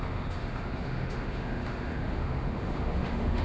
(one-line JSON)
{"title": "Shilin Station, Taipei - The plaza at night", "date": "2013-10-22 18:29:00", "description": "Go out to the plaza from the station, Traffic Noise, Above the train tracks running through, The crowd, Binaural recordings, Sony PCM D50 + Soundman OKM II", "latitude": "25.09", "longitude": "121.53", "altitude": "13", "timezone": "Asia/Taipei"}